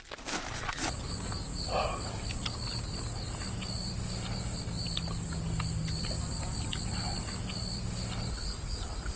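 Insects chirping steadily, a high continuous trill with a second, pulsing note below it, over a low steady hum.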